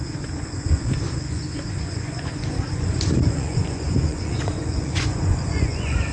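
Crickets trilling steadily over a low rumble, with a few soft knocks.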